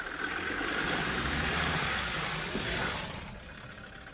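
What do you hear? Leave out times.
Land Rover Defender's engine running as it drives along a muddy, rutted track, fading in and growing steadily louder as it approaches.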